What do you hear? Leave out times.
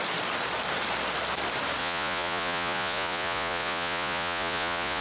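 Steady rain falling on bare ground: a constant hiss of rain with many small drop splashes pattering through it.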